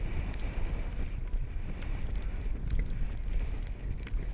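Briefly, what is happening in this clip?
Wind buffeting the microphone over the rumble of a dog scooter's wheels rolling on a dirt trail, with scattered short clicks.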